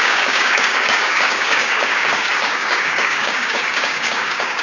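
An audience applauding, a dense patter of many hands clapping that slowly tapers off.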